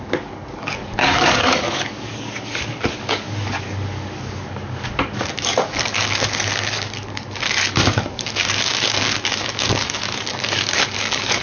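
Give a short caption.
Cardboard box packaging and plastic wrapping being handled by hand: irregular rustling, crinkling and scraping of card and plastic as the cardboard insert and the bagged and bubble-wrapped contents are lifted out.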